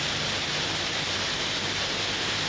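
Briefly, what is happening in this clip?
Heavy rain pouring onto wet pavement, a steady hiss, with a faint low hum of passing vehicles now and then underneath.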